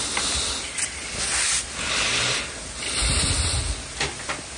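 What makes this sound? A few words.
breathing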